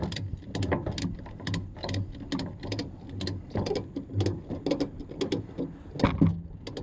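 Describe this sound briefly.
Ratchet tie-down strap being cranked tight.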